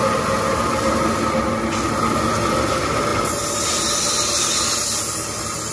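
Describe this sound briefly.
Motor-driven grinding wheels spinning while steel scissor blades are held against them: a steady hissing rasp of metal being ground over the hum of the running motors.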